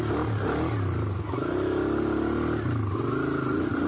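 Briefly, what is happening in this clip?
Trail motorcycle engine revving under load on a slippery uphill climb, its pitch rising and falling repeatedly as the throttle is worked.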